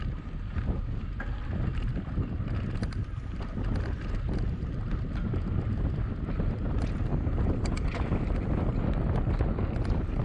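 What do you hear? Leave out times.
Heavy wind noise on the microphone of a camera riding along on a mountain bike at speed, with low rumble from the ride and scattered sharp clicks and knocks from the bike.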